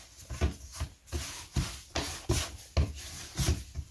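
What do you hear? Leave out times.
Pizza dough being kneaded by hand on a floured worktop.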